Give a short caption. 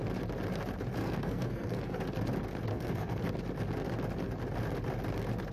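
Sudden summer rain shower falling steadily on forest trees and a wet dirt road: an even, unbroken hiss with a dense patter of drops.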